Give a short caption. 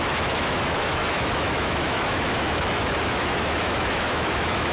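Loud, steady rushing noise from wind and the spinning propeller of a radio-controlled RV-4 model plane in flight, picked up by a small camera mounted on its wing.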